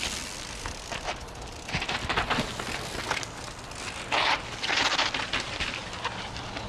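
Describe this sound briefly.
Mountain bikes descending a steep, loose dirt trail: knobby tyres crunching and skidding over dirt and rocks, with the bikes clattering and rattling over bumps. The sound changes abruptly a few times.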